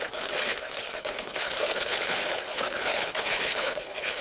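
Latex 260 modelling balloons rubbing against each other as two small ear-twist bubbles are twisted together by hand, with many small clicks and one louder click about three seconds in.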